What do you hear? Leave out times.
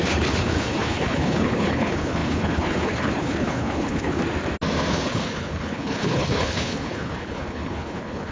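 Freight cars of a mixed freight train rolling past at track side: a steady rumble of wheels on rail, with wheels clicking over the rail joints.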